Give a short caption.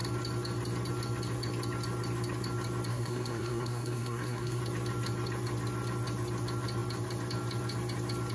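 Metal lathe running steadily with a fast, even ticking as an end mill held in the tool post takes an interrupted facing cut across a bolt head plugged into a 6061-T6 aluminum hub.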